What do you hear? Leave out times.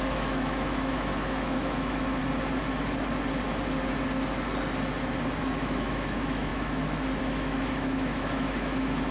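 Class 170 Turbostar diesel multiple unit at the platform.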